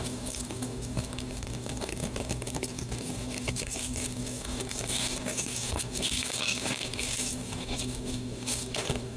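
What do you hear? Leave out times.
Close-up handling of a deck of playing cards and its card box: dense crinkly scratching, rustling and tapping.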